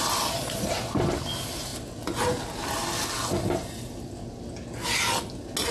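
Wooden spatula stirring and scraping minced meat around a frying pan, the mince frying with a light sizzle as it cooks dry. One sharp knock of the spatula against the pan comes near the end.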